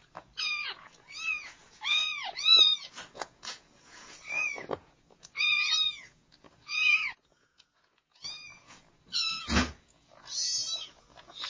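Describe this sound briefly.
Very young kittens mewing again and again: short, high-pitched mews that rise and fall, sometimes overlapping.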